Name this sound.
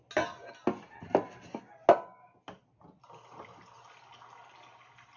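water tap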